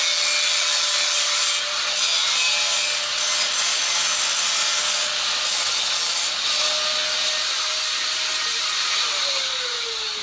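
Angle grinder running at speed and grinding steel, with a steady whine and a grinding hiss. About nine and a half seconds in it is switched off, and the whine falls as the disc spins down.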